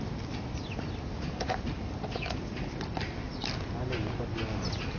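Czechoslovakian Wolfdog gnawing a bone: irregular sharp clicks and cracks of teeth on bone, with birds chirping faintly.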